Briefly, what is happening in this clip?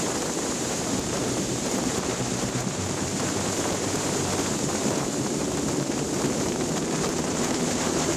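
A vehicle's engine running at a steady cruise under heavy wind and road noise as it drives along.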